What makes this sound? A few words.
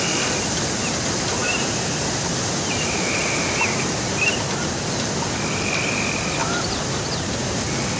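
outdoor ambience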